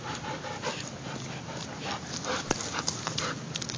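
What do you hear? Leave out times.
Dogs panting close by, a run of quick breaths. Two sharp clicks.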